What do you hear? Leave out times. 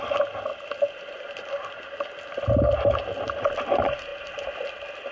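Underwater noise picked up by a speargun-mounted camera.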